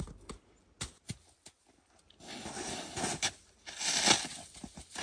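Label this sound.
shovel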